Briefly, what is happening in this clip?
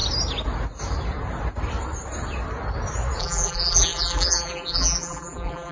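Dunnock singing.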